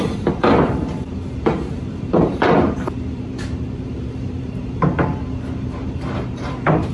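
Metal bed panels of a Shapeoko XXL CNC being handled and set down on a plywood tabletop, then an MDF board laid across them: a series of sharp knocks and clatters. The loudest come in the first three seconds, and they sit over a steady low hum.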